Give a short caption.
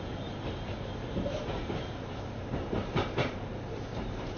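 Mizushima Rinkai Railway MRT300 diesel railcar running, with a steady low engine hum and occasional sharp clicks of the wheels over rail joints.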